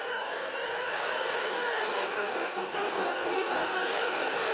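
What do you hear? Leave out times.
Steady FM hiss from a portable SDR radio receiver's speaker, tuned to a weak FM signal around 94.7–94.8 MHz that is mostly buried in noise.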